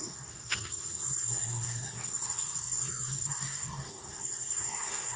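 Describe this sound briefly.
Insects trilling outdoors.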